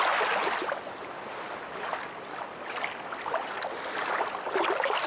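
Steady rush of running water, with short faint chirps and squeaks over it that grow busier near the end.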